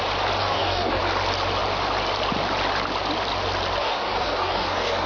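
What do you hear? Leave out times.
Guiers Mort river water flowing in a steady, loud rush of noise.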